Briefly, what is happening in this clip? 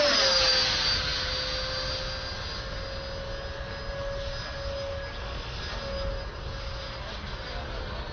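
Electric ducted fan of a Freewing L-39 RC model jet whining in flight.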